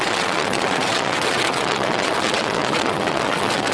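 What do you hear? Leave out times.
Harley-Davidson Softail Cross Bones V-twin running steadily at highway cruising speed, heard under heavy wind buffeting on the microphone.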